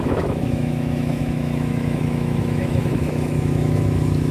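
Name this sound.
boat engine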